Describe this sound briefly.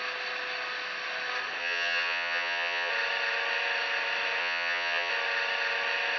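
Sound decoder of an HO-scale BR 232 'Ludmilla' model locomotive playing its diesel engine sound through the model's small speaker.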